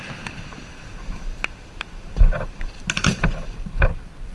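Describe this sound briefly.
Fireworks shells firing from mortar racks close by, hand-lit one after another: a rapid, irregular series of sharp bangs.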